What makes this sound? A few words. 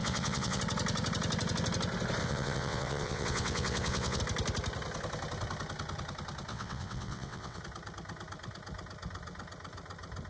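tractor engine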